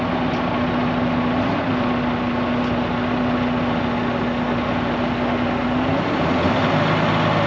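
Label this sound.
truck engine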